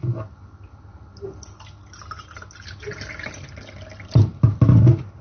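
Water trickling and dripping as a measuring glass is refilled, with a few louder splashes and clunks about four to five seconds in.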